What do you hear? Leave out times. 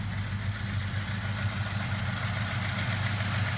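Ford F100 pickup engine idling steadily with a low, even exhaust note.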